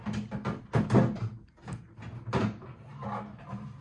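Wooden drawer being fitted into a newly assembled IKEA chest of drawers: a series of irregular knocks and clacks as it is worked onto its runners and into the frame.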